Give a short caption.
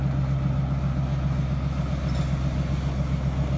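Diesel engines of two Richmond Pacific Railroad end-cab switcher locomotives running steadily as they move slowly past, a low steady engine hum.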